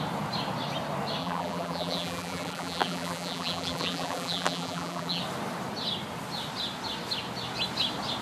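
Small birds chirping, many short high chirps coming irregularly a few times a second, over a faint steady outdoor background noise.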